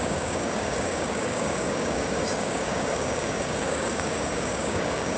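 Steady noisy ambience: a continuous high hiss over a low rushing noise, with a faint high tone repeating in short dashes a little less than once a second.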